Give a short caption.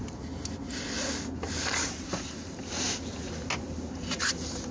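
Scraping, rubbing and scattered sharp clicks of hands and tools working in a car's engine bay, over a steady low hum.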